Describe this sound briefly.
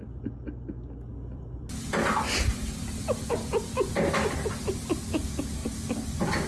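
A baby's hands squelching and slapping in a plastic bowl of sauce-covered food on a high-chair tray.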